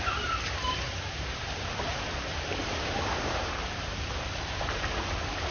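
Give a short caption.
Steady hiss of rushing and splashing pool water.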